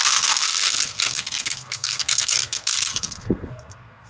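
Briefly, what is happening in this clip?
Cooked dog food being scraped and knocked out of a metal cooking pot.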